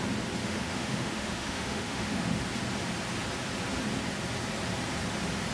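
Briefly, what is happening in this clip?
Heavy tropical downpour, a steady dense hiss of rain.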